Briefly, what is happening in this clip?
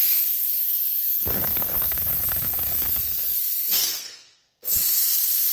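Compressed-air vacuum ejector of a suction-cup gripper hissing as it holds plastic pouches, the air cut off to release each one. Three long hisses that each start suddenly and fade out.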